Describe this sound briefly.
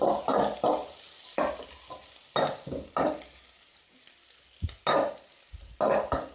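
Sliced onions frying with whole spices in ghee in an aluminium kadai, sizzling faintly.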